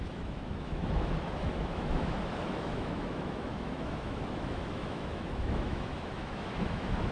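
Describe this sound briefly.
Sea waves washing in on the shore, with wind buffeting the microphone as a low rumble.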